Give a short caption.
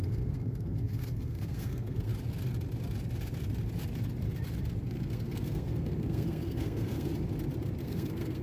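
Cabin noise of an airliner on its landing rollout.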